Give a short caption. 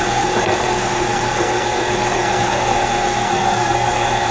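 KitchenAid stand mixer motor running steadily as its beater turns through thick brownie batter.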